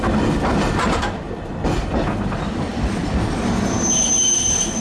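Street tram running on its rails, heard from inside the driver's cab: a steady low rumble of wheels and running gear with a few clicks about half a second in. From about three and a half seconds in, a high steady wheel squeal lasts about a second.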